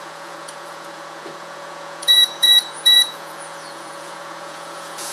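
Electric glass-top cooktop's touch controls beeping three times in quick succession, as power settings are pressed to heat the pot. Under it runs a low, steady hum.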